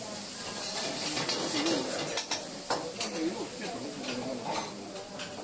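Food sizzling in a wok on a commercial burner while a metal ladle stirs it, with scattered short metallic knocks of the ladle against the pan.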